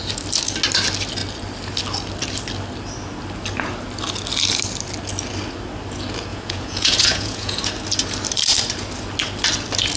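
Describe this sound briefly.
Close-miked eating: a man chewing and biting puri and chicken curry eaten by hand.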